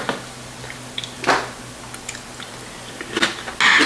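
A person chewing a mouthful of Cookie Crisp cereal with milk, with a few short noisy mouth sounds. Near the end comes a louder clatter as a metal spoon is laid down on a wooden cutting board.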